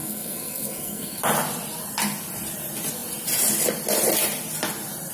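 A few light clinks and taps of a spoon on crockery as ground pepper is sprinkled over crispy fried brinjal slices: one about one and a half seconds in, another soon after, a short cluster around four seconds, and a last tap near the end.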